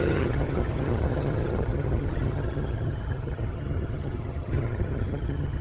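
Honda NC750X's parallel-twin engine pulling in first gear, rising in pitch for about half a second, then the ride goes on as a steady rush of wind and road noise over a low engine rumble.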